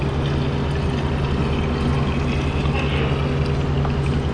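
Gasoline poured from a plastic bottle into a metal injector-cleaning canister, trickling, over a steady low machine hum.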